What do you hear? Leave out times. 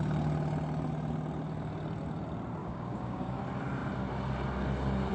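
Classic cars driven hard.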